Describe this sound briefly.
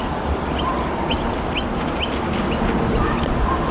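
Wind rumbling on the microphone, with many short, high bird chirps scattered irregularly throughout.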